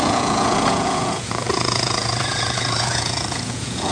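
Domestic cat purring steadily up close while being petted, the purr swelling and easing with each breath.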